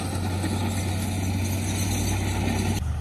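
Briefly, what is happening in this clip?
Diesel engines of heavy loaded dump trucks, a Dongfeng among them, running steadily with a low hum.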